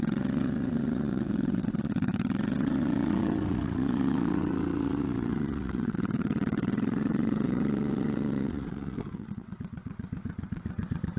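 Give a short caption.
1984 Honda Shadow VT700C's V-twin engine being revved repeatedly at the throttle, its pitch rising and falling with each blip.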